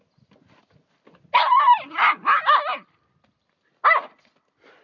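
Small wiry-coated dog barking at a dead fish on the ground: a quick run of three barks, then a single bark a second later.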